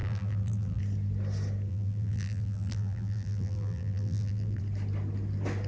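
Steady low electrical hum under faint scattered clicks and short scratchy rustles: the small handling sounds of a metal extractor tool and cotton pads working against the skin during blackhead extraction.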